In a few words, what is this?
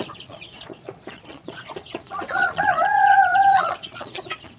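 chickens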